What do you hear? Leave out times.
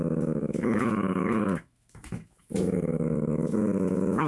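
Italian greyhound play-growling.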